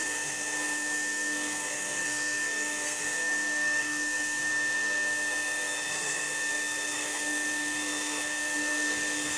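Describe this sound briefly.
CNC router spindle cutting an aluminum plate: a steady high whine over a hiss.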